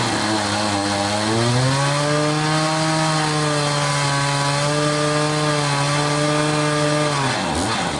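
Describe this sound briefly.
Echo CS-590 Timberwolf two-stroke chainsaw running at high revs, cutting into a big log.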